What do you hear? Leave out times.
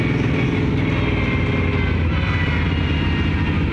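Monster truck's engine running steadily, heard from inside its open cab, its pitch holding nearly level.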